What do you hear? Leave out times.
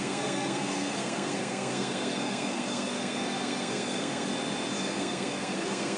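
Semiconductor fab equipment running.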